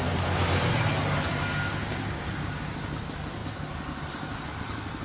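A vehicle engine running nearby, loudest about half a second in, then fading over the next couple of seconds.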